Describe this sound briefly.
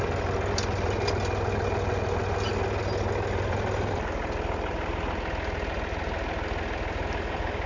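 Volvo BM320 tractor engine idling steadily.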